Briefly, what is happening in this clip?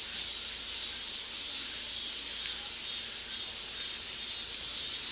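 Steady outdoor chorus of summer insects chirring: a dense, high-pitched, fast-pulsing trill that runs without a break.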